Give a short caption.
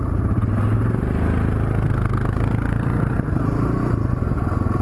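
Suzuki DR350 dual-sport motorcycle's single-cylinder engine running as the bike rides along a gravel road, its pitch shifting a little with the throttle.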